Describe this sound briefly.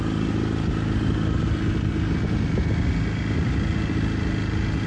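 Boat motor running steadily under way.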